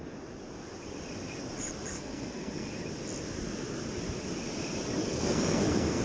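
Surf breaking and washing up a sandy beach, with wind. The rush of water swells to its loudest about four and a half to five and a half seconds in, then eases.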